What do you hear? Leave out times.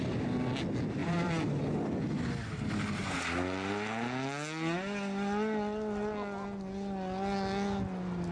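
Peugeot 206 rally car engine at speed, fading as the car pulls away, its pitch sinking. After an abrupt cut it comes back loud and close, with revs rising and falling through gear changes.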